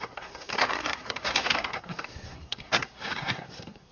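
Rustling, crinkling and small knocks as someone climbs into a car's driver's seat through the open door, with a sharp click about three seconds in.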